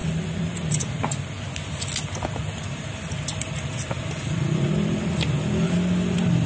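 A motor engine running steadily, its low hum wavering in pitch from about halfway through. Scattered short, sharp clicks of a knife cutting into firm kedondong fruit sound over it.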